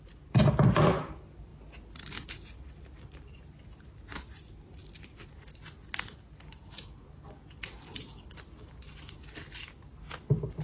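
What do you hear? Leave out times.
Garlic cloves being peeled with a small knife: many short, faint crackles and scrapes of papery skin tearing, with light knife touches on a cutting board.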